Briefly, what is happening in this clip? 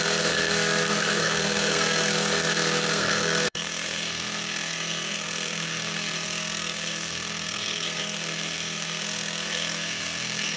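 Mamod Minor 2 toy steam engine's single cylinder running steadily at full speed, with steam hissing from the exhaust. The sound changes level abruptly a few times.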